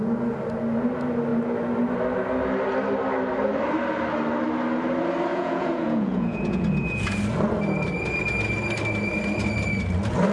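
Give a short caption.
Off-road race buggies' engines revving hard through a rocky wash, the pitch rising and falling again and again as the cars climb and pass one after another.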